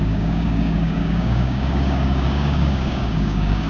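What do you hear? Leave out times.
Land Rover Defender 110's 2.4 TDCi four-cylinder diesel engine running at low revs as the truck crawls over rough ground, its note shifting a little now and then.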